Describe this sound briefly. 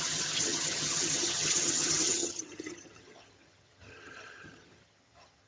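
Bathroom sink tap running steadily.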